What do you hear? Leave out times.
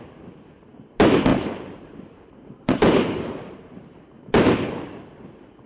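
Consumer fireworks cake, 1.2-inch bore, 49 shots, firing.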